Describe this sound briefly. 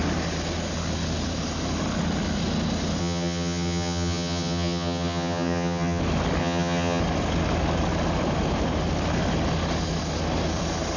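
AW169 twin-engine helicopter hovering low and settling onto the ground, its rotors and turbines making a steady, deep drone.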